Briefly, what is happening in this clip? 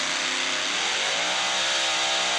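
Two-wheel-drive pulling truck's engine at full throttle, hauling a weight-transfer sled down the dirt track.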